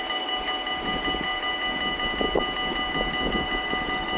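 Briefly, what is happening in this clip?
NS VIRM double-deck electric train standing at the platform, giving off a steady whine of several high tones over a low hum.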